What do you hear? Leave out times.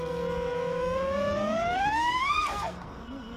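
FPV freestyle quadcopter's brushless motors and propellers whining.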